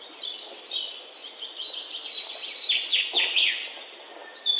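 Small birds chirping: a busy run of high-pitched calls with several quick downward sweeps around the middle, over a steady hiss.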